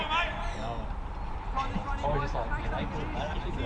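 Indistinct men's voices calling out on a football pitch, with no clear words, over a steady low rumble.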